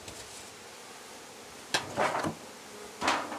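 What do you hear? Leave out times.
Wooden beehive boxes and covers being lifted and set down during a hive inspection: a series of knocks and scrapes of wood on wood.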